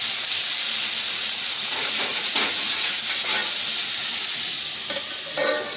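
Bitter gourd, onion and tomato sizzling steadily in hot mustard oil in a kadhai. Shortly before the end a steel lid clanks down onto the pan with a brief metallic ring, and the sizzle turns quieter under the lid.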